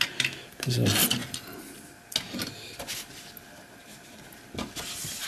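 Handling noise from small die-cast toy trucks being moved and a black sheet being pulled off the tabletop: scattered light knocks and clicks, with a rubbing rustle about four and a half seconds in. A brief murmur from a voice about half a second in.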